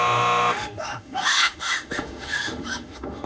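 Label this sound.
buzz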